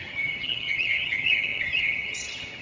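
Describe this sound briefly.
Small birds singing.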